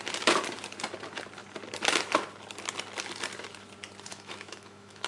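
Clear plastic bag holding model-kit parts trees crinkling in irregular bursts as it is handled and opened, loudest about half a second and one and a half seconds in.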